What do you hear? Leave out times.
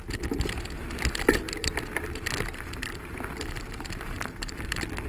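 Bicycle rolling over a gravel dirt trail: the tyres crunch and crackle on the stones, with a constant low rumble and frequent sharp rattles and knocks from the bumps.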